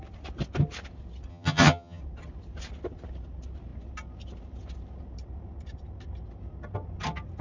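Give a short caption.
Scattered short knocks and scrapes of parts and tools being handled during an arbor press rebuild, about eight in all.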